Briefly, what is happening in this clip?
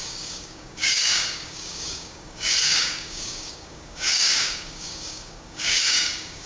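A person breathing hard in a steady rhythm in a qigong breathing exercise.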